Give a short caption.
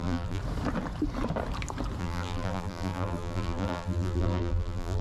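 Horses crunching carrots: many short, irregular crunches and knocks over a steady low rumble of wind on the microphone.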